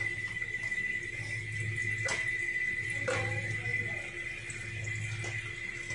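Engine oil trickling and dripping from the oil filter mount as the spin-on oil filter is unscrewed by hand. A steady low hum and a thin high tone run underneath, and two light knocks about a second apart come midway.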